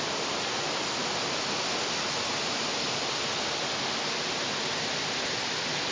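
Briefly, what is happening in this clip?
Steady rush of a waterfall on the Paraguaçu river: an even, unbroken hiss of falling water.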